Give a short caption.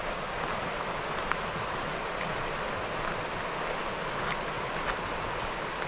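Wind buffeting the microphone with a steady high insect trill.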